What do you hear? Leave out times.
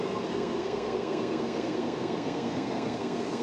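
N700 series Shinkansen pulling out of the station and gathering speed, a steady rumble of its cars rolling past the platform.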